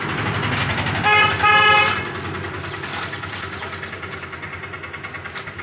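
A vehicle horn honks twice in quick succession about a second in, over a vehicle engine that runs steadily and slowly fades.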